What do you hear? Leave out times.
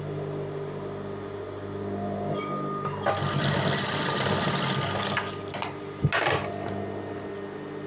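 Industrial sewing machine stitching in four short runs.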